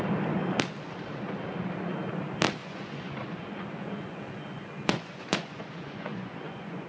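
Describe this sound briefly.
Fireworks display finale.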